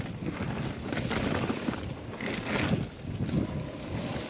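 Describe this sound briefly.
Mountain bike rolling down a rough, stony dirt track: tyre noise over gravel and rocks with frequent knocks and rattles from the bike.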